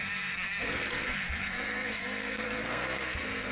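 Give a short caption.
Motocross bike engine running hard, its pitch climbing and dropping again and again as the throttle is opened and closed and the gears are shifted. Frequent sharp knocks run through it.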